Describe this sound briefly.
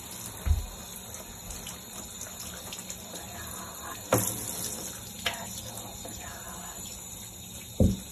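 Handheld shower head spraying water onto a cat in a bathtub: a steady hiss of running water, with occasional short knocks scattered throughout.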